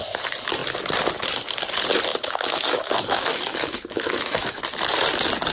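Vegan Magnum ice cream bar's wrapper crinkling and crackling as it is worked open by hand, with a dense run of irregular crackles.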